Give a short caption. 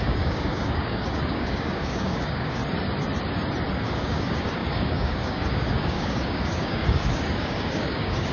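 A river in flood, its brown floodwater rushing and churning past bridge pillars as a steady noise. Wind buffets the microphone several times.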